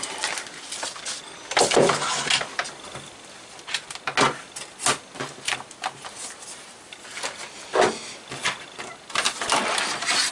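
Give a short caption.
A computer monitor and its cables being handled and set down on a desk: scattered knocks, clicks and rustles.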